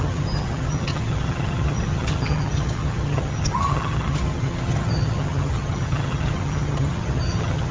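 Outdoor ambience: a steady low rumble with light scattered clicks, and birds giving short high chirps every second or so, with one short rising call about three and a half seconds in.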